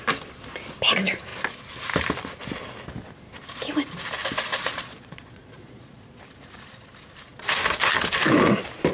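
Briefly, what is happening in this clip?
Paper raffle tickets rustling and crinkling in a plastic bucket in irregular bursts as a rabbit noses and digs through them.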